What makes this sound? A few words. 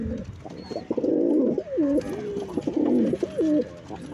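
pigeon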